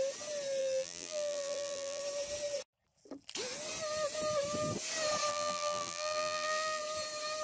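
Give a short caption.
Electric angle grinder with a wire cup brush scrubbing rust off sheet-metal engine parts: a steady motor whine over the scratching hiss of the wire, its pitch sagging briefly each time the brush is pressed into the metal.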